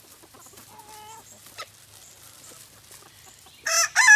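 Backyard chickens: a soft cluck about a second in, then a loud, drawn-out chicken call that starts near the end.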